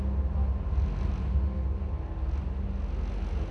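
Deep, steady bass rumble with a few faint held tones, part of a presentation soundtrack played over a hall's sound system, slowly getting quieter.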